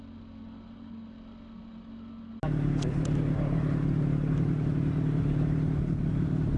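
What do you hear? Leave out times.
A boat's motor running steadily with a low, even hum.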